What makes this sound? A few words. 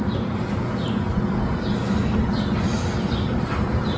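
bird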